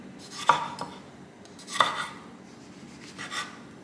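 Kitchen knife slicing cherry tomatoes and a mushroom on a wooden cutting board: three separate cuts about a second and a half apart, each ending in a knock of the blade on the board.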